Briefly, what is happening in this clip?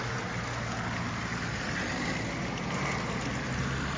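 Drinking water running out of a pipe left open onto the ground, a steady splashing hiss.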